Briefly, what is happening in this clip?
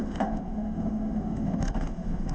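Wind buffeting a GoPro's microphone at close to 30 mph and tyres rumbling over a dirt trail on a fast downhill bike ride. Frequent sharp clicks and rattles come from the bike over bumps.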